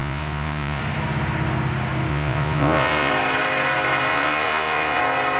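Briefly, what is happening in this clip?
Approaching freight train led by BNSF SD70ACe diesel locomotives: a low engine rumble grows louder as it nears.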